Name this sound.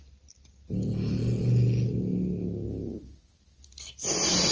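cat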